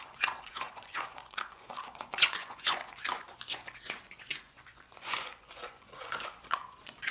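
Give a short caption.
A dog crunching and chewing nacho chips.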